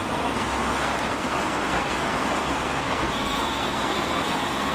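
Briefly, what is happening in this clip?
Steady jet-engine noise of an airliner climbing out at takeoff power.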